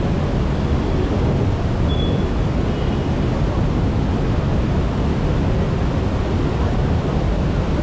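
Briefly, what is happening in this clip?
Waterfall rushing close by: a steady, dense noise of heavy falling water, unchanging throughout.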